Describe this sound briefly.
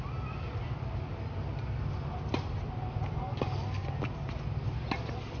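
Tennis balls struck by rackets.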